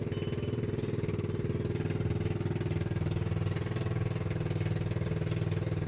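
Motor outrigger boat's engine running steadily at cruising speed, an even rapid pulsing.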